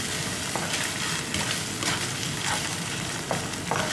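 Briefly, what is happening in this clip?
Minced meat, onion and tomato sauce sizzling in a nonstick wok as a spatula stirs it, with scraping and clicks of the spatula on the pan.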